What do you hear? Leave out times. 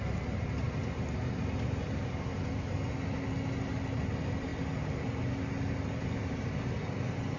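Claas Axion 850 tractor's six-cylinder diesel engine running steadily while driving, heard from inside the cab.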